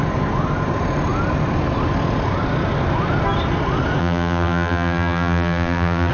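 Ambulance siren sounding a repeating rising wail, about one sweep every two-thirds of a second, over the steady hum of motorbike engines and traffic. Short horn toots come near the start and again near the end.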